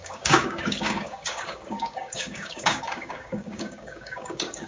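Shallow bathwater splashing and sloshing in a tub as a toddler's hands stir it and move rubber bath toys, in irregular small splashes with the loudest about half a second in.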